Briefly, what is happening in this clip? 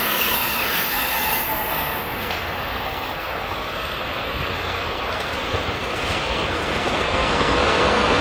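DD51 diesel-hydraulic freight locomotive hauling a string of tank wagons past at close range.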